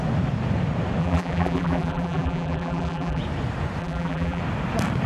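Deep, continuous rumble of a brick chimney stack and concrete cooling towers collapsing in a controlled explosive demolition, heard from far off and mixed with wind on the microphone. A few sharp cracks cut through it, two about one and a half seconds in and two near the end.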